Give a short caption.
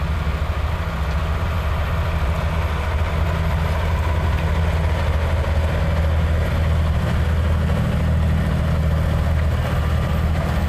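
Claas tractor's diesel engine running steadily under load, pulling a Lemken cultivator through the soil.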